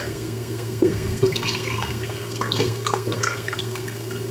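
Milk poured from a drinking glass into a stainless-steel saucepan: a short splashing pour right at the start, then a few faint drips and clinks of glass over a steady low room hum.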